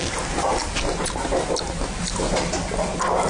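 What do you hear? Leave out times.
Crisp bites and chewing of fresh star fruit (carambola).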